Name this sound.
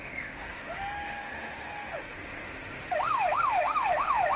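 siren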